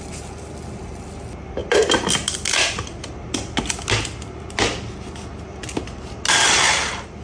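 Hard plastic clicks and knocks as the lid and the LINKChef hand-blender motor unit are fitted onto a mini chopper bowl, scattered over a few seconds. Near the end comes a louder rush of noise about a second long that fades away.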